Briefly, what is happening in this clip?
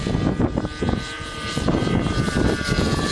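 Raptor 50 SE nitro RC helicopter flying overhead. Its Thunder Tiger .53 two-stroke glow engine and rotors whine, rising and falling in pitch as it manoeuvres.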